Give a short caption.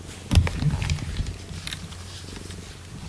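A domestic tabby cat purring steadily, a low continuous rumble, while it is being stroked.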